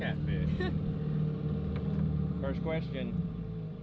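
A steady low engine hum that stops just before the end, with short indistinct voices about half a second in and again near three seconds.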